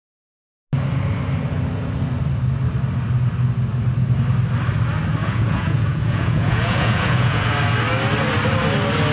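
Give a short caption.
Naturally aspirated three-rotor Mazda 20B peripheral-port rotary engine in a Mazda RX3 making a drag run. After a low rumble.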